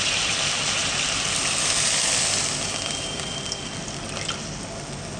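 Chicken pieces in chilli masala sizzling and bubbling in a wok, with water just added to the pan. The sizzle is loudest about one and a half to two and a half seconds in, then dies down.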